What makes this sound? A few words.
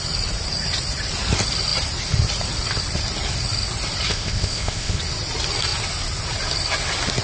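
insect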